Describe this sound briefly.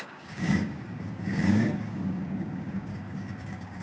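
A classic car's engine idling at its exhaust with quick throttle blips.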